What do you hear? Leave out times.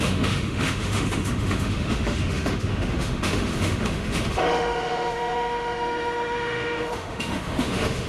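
Diesel freight train passing close by.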